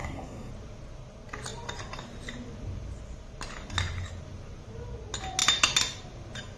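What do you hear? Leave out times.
Steel spoon clinking against small steel bowls while salt is scooped and sprinkled: scattered light clinks.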